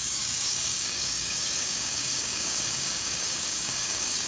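Jeweler's gas torch burning with a steady hiss, its hot flame welding platinum wire into a ring.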